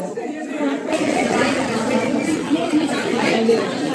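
Chatter of a group of women talking over one another, getting louder and fuller about a second in.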